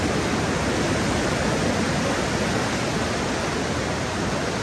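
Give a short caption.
Mediterranean sea waves breaking on a beach.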